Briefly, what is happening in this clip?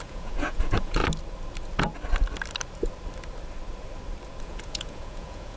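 Sound picked up underwater through a camera's waterproof housing.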